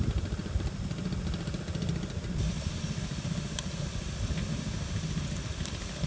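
Wind buffeting the microphone: an uneven low rumble, with a steady hiss that comes in abruptly about two and a half seconds in.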